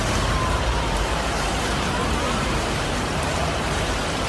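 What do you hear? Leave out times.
Heavy rain falling steadily onto a flooded street, an even hiss with a low rumble underneath.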